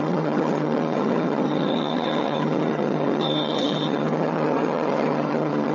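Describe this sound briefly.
Steady, loud din of a dense crowd on a busy street.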